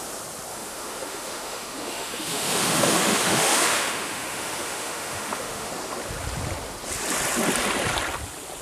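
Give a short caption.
Sea waves breaking on the shore.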